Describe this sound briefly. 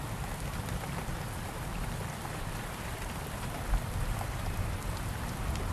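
Steady rain falling: an even hiss of drops, with a low rumble swelling underneath now and then.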